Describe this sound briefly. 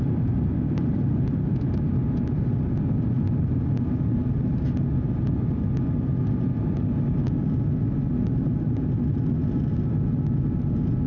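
Cabin noise of an Airbus A330-300 climbing after takeoff, heard at a window over the wing: a steady, deep rush of its Rolls-Royce Trent 700 turbofans and airflow, with faint steady whining tones above it.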